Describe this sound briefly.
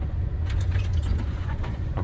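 Audi A6 C5 2.8 quattro with its V6 engine, running at low revs as it creeps down a steep snowy dirt track, heard as a steady low rumble through a bonnet-mounted camera.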